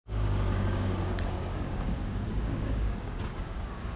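Street traffic: a steady low rumble of road vehicles with a few light sharp ticks, easing slightly near the end.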